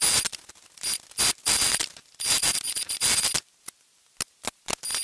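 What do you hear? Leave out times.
Cotton fabric and wallet pieces being handled and worked at a sewing machine: irregular soft rustles, taps and small clicks coming and going in short clusters.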